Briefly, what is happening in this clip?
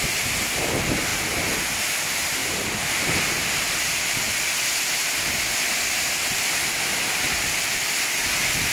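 Typhoon wind and heavy wind-driven rain: a steady rushing hiss.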